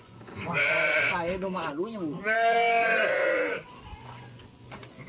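Sheep bleating: two long bleats, about half a second in and about two and a half seconds in, the first with a wavering pitch.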